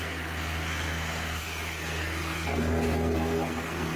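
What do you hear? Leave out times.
Pressure washer running steadily, its motor and pump humming under the hiss of the water jet spraying onto a car engine.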